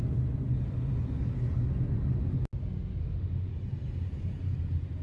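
Steady low rumble of road and engine noise heard from inside a moving taxi's cabin. It breaks off for an instant about two and a half seconds in, then carries on.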